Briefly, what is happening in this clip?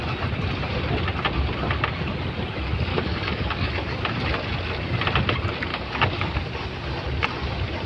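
Open-top safari jeep driving along a dirt forest track: steady engine and tyre noise with wind rushing past the microphone. Occasional jolts and knocks from the rough road.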